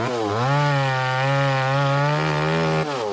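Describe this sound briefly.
Two-stroke chainsaw cutting through felled branches at high revs.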